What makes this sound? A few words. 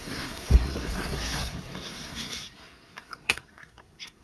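cat eating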